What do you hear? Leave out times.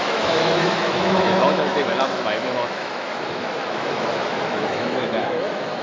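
Volleyball rally in a sports hall.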